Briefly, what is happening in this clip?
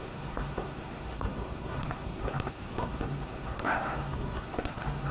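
Footsteps on a leaf-littered woodland path: irregular small crackles and snaps of twigs and leaves underfoot, over a steady low background noise.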